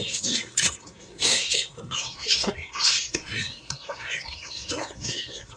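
Short, irregular scraping strokes of a curved hoof knife paring a cow's hoof, with small birds chirping in the background.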